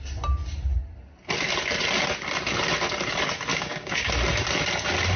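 Dense rustling and rapid clattering of things being handled and rummaged through, starting about one and a half seconds in after a short quiet moment.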